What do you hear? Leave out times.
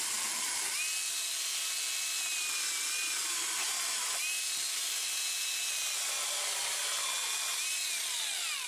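Cordless brushless angle grinder driving a Drillpro 12-inch chainsaw attachment, sawing through a wooden post.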